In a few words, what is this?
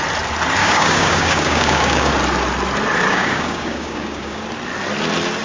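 snowmobile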